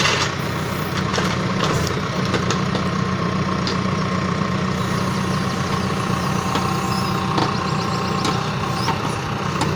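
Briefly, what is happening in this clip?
John Deere 6115M tractor's diesel engine running steadily as it works a timber crane loading logs onto a forestry trailer.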